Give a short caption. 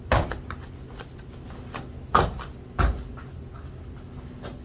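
Two-footed bunny hops landing on padded mats.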